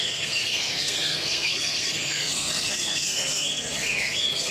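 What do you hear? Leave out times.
Caged orange-headed thrushes singing: a continuous, dense stream of quick, varied chirps and whistled notes.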